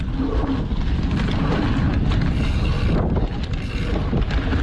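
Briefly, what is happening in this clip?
Wind rushing over the microphone of a mountain bike ridden fast on a dirt and leaf-covered trail, with the tyres rolling over the ground and frequent rattles and knocks from the bike over bumps.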